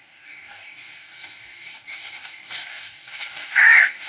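A bird calling: a few faint short calls in the second half, then one loud short call just before the end.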